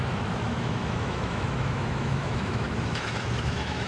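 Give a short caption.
City transit buses driving past in street traffic.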